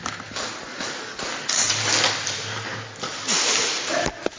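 Airsoft gunfire in an indoor arena: a loud sharp crack about one and a half seconds in, and two quick cracks near the end, over a steady background hiss.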